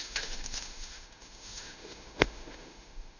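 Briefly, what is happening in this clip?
Handling noises: irregular light clicks, taps and rustling.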